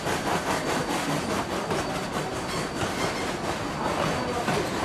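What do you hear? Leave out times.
Rio Grande Southern #20 narrow-gauge steam locomotive working past with its train, a quick, even run of beats.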